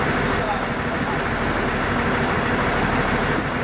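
JR KiHa 40 series diesel railcar idling: a steady engine rumble with a dense hiss over it, and faint voices in the background.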